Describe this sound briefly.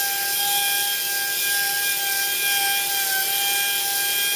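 Pneumatic mini polisher with a foam pad running at a steady high whine over a hiss of air, buffing painted motorcycle bodywork to clear the polish residue.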